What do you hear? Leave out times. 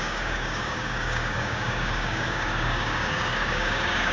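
Northern Rail diesel multiple unit running beside the platform as it pulls out.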